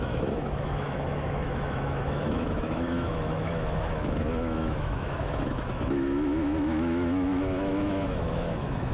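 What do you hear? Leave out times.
KTM 300 two-stroke dirt bike engine being ridden, revving up and down continuously as the throttle opens and closes, with its pitch climbing sharply several times.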